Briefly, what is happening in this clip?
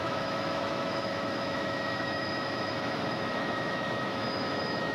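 Helicopter in level flight, heard from inside the cabin: engine and rotor running with a steady whine of several pitches over a constant rushing noise.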